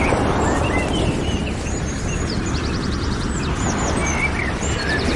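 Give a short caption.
Outdoor ambience of small birds chirping.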